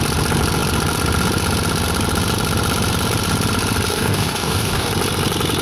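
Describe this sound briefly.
Paramotor engine idling steadily at an even level.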